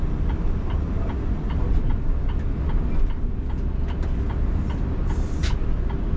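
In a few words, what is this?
bus interior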